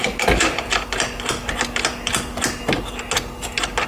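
Quick, irregular light clicking and tapping of small metal parts as a hand works behind a classic Mini's dashboard, spinning wing nuts off the securing-plate studs, with a dull knock about half a second in.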